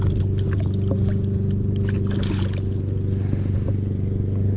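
A steady, even mechanical hum of a running motor, with a few faint clicks and scrapes of handling over it.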